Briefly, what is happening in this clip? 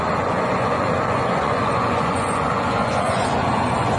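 Improvised used-oil stove burner running with a steady rushing noise, an electric blower forcing air into the flame.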